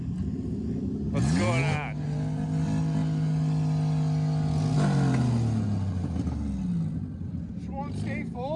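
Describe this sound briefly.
Car engine revved hard over and over.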